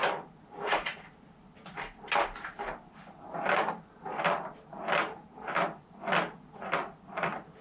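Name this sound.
toy ball track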